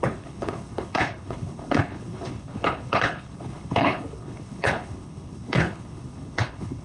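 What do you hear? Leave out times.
Bubbles of a silicone pop-it fidget toy being pressed through one by one.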